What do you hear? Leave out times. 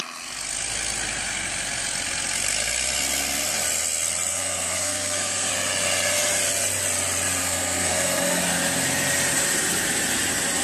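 Steady road and engine noise inside a moving car, picked up by a dashcam, with a low hum underneath.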